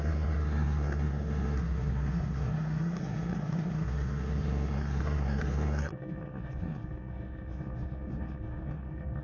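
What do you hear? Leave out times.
A motor vehicle engine idles with a pulsing beat.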